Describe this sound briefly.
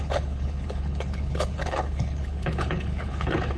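Table knife spreading cream cheese on a toasted bagel: scattered short scrapes and light taps, about ten in all, over a steady low hum.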